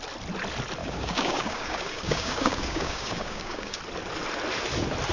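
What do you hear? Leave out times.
A hooked steelhead thrashing and splashing at the surface beside a drift boat as it is played to the net.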